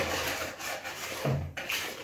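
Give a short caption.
Balloon whisk stirring a thick cream mixture in a mixing bowl.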